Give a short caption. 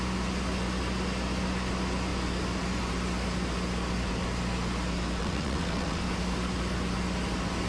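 Cessna 152's four-cylinder Lycoming engine and propeller running steadily at a constant drone.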